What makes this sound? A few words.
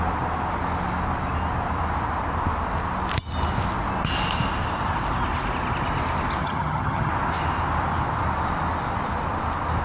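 soccer ball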